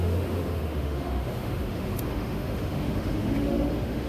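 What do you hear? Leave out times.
CFMOTO 300SR motorcycle engine running on the move.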